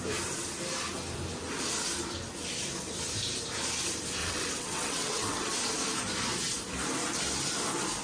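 Water spraying from a handheld shower head and splashing onto a plastic toy ride-on car in a bathtub.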